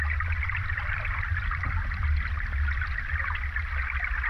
Vyžuonos, Lithuania, flooded river hydrophone
hydro in the flooded river